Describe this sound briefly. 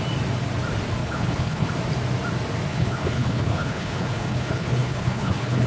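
Wild turkeys clucking softly.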